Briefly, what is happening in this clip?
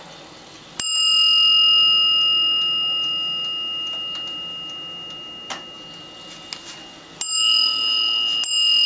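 WUBA moon-phase wall clock striking its bell: one ringing stroke.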